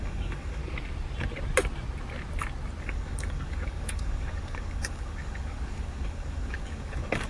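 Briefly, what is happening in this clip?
A person biting into and chewing a loaded chili dog.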